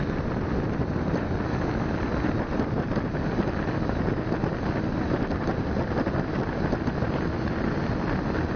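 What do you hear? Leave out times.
Steady rush of airflow over a wing-mounted camera's microphone on a Tiha Jeza electric RC glider in flight.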